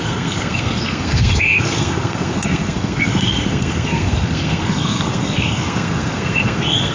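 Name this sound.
wading water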